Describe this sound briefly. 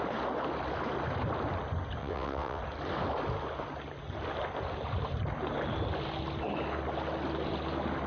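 Lake water lapping against a pebble shore and splashing as swimmers wade through the shallows, with wind on the microphone.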